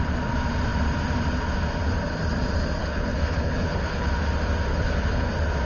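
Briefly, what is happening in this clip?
River race boat's outboard motor running steadily under way, mixed with a constant rushing noise of wind and water.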